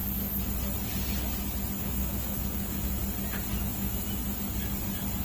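Steady low hum and hiss of a machine or appliance running, with a sharp click near the end.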